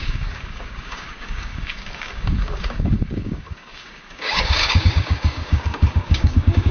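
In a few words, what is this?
motorcycle engine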